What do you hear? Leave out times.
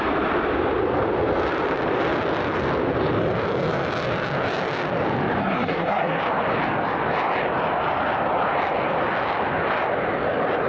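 Mitsubishi F-2 fighter jets' single F110 turbofan engines, a loud continuous jet noise as the aircraft fly display maneuvers.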